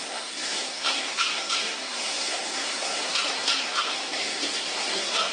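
Metal spatula striking and scraping a wok while char koay teow is stir-fried: several sharp clangs at uneven intervals over a steady frying hiss.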